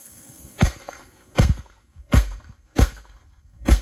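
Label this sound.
revolver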